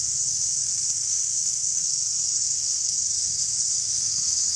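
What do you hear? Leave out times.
Loud, steady high-pitched drone of a cicada chorus.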